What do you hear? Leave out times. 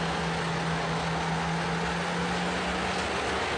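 Rhaetian Railway rotary snow blower at work on the track: a loud, steady machine drone with engine tones.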